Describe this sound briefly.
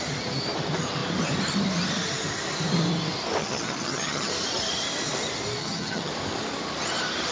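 Several radio-controlled late model race cars running laps on a dirt oval, their motors whining up and down in pitch as they pass, over a background of people's voices.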